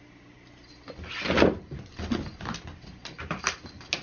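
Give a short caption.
A cat playing with its toys: scattered clicks and knocks of toys and paws.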